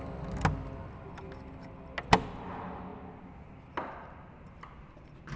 Rue Al Imam Assahli, Essaouira, Marokko - Appartement hallway
Essaouira الصويرة, Pachalik dEssaouira باشوية الصويرة, Province Essaouira ⵍⵉⵇⵍⵉⵎ ⵏ ⵚⵡⵉⵔⴰ إقليم الصويرة